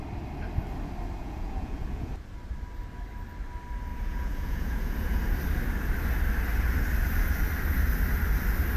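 Freight train running through a station, its wheel-on-rail noise growing steadily louder from about halfway through, over a low rumble that includes wind on the microphone.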